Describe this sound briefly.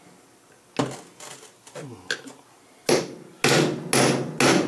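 Gas torch flame hissing steadily while it heats the pinion nut of a Land Rover differential to soften thread-locker.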